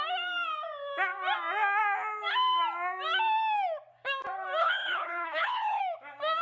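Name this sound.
dog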